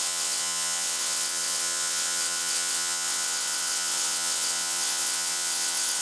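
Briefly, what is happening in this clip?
Ibarmia 5-axis machining centre's Kessler spindle running an end mill through a swarf cut on 4140 steel: a steady hiss with several steady whining tones.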